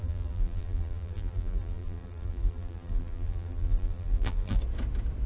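Steady low rumble of a moving passenger train heard from inside the car, with a few sharp clicks: one early, then a quick cluster of three or four about four and a half seconds in.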